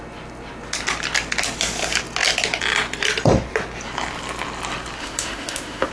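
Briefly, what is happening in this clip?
Kitchen handling sounds: a run of sharp clicks, scrapes and knocks of a spoon, pan and dishes.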